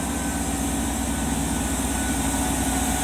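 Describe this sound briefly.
GWR Class 165 Thames Turbo diesel multiple unit moving away along the line.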